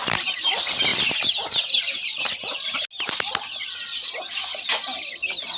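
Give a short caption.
Hen and chicks clucking and cheeping.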